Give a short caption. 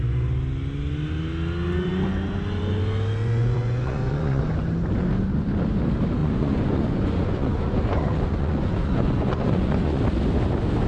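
Ford GT's supercharged 5.4-litre V8 accelerating hard.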